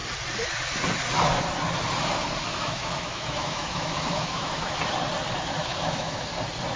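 Steady hiss and sizzle of a flattened whole chicken on a kamado grill grate as it is turned over with tongs, with flames flaring up under the meat.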